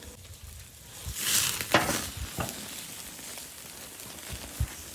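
Thick bone-in steak sizzling over a direct charcoal fire as its fat renders and drips into the coals. The sizzle swells louder about one and a half seconds in, with a sharp pop near two seconds.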